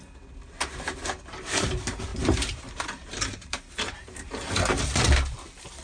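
Irregular scraping, rustling and knocks as a Savannah monitor clambers over a wooden branch and enclosure substrate, with a heavy low thump about five seconds in.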